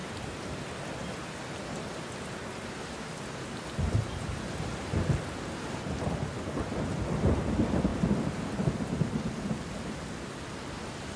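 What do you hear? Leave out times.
Heavy rain pouring steadily, with thunder rumbling through it.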